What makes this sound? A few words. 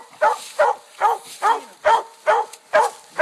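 dog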